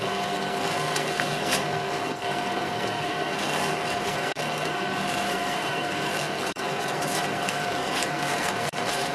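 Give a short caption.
Steady hum of the Space Shuttle Columbia's cabin fans and equipment, holding several constant tones, with faint crackles of a trash bag being stuffed.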